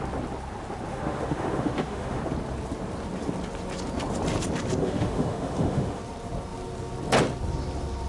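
Heavy rain falling, with rolling thunder, and a single sudden loud bang about seven seconds in.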